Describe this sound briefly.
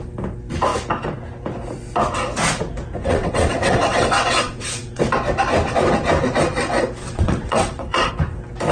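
Hand scraper drawn over the wooden side of an old machinist's chest, scraping off the old gummy finish before sanding: a long series of short, irregular scraping strokes, some in quick runs.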